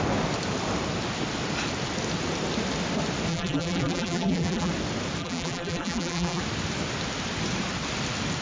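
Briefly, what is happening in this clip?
Steady rain with thunder.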